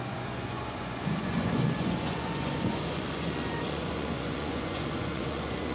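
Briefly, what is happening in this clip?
Diesel engine of a Lonking CDM843 wheel loader running and revving up and down as it works a gravel pile.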